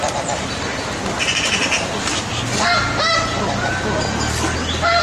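Grey heron and otter fighting: a run of short, high calls, about six in all, one held longer about four seconds in.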